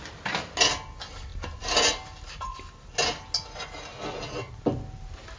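Glass knocking and clinking as the stopper at the neck of an old glass demijohn of Port is worked loose and lifted, with about six sharp knocks, a few ringing briefly.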